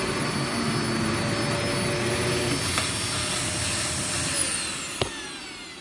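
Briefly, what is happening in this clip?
Hoover Z400 upright vacuum cleaner running steadily over carpet.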